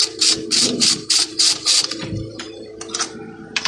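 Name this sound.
ratchet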